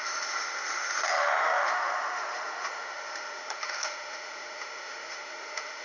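An 1894 Ansonia Habana wall clock strikes once, a single ringing note about a second in that dies away slowly over several seconds, while the movement ticks faintly.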